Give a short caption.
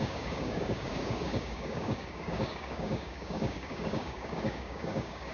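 Ouigo TGV Duplex double-deck high-speed train running through a station at speed.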